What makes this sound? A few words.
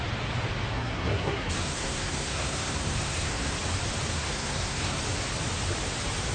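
TV static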